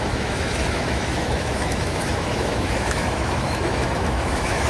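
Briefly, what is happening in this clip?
Steady rushing of a fast-flowing creek running over riffles.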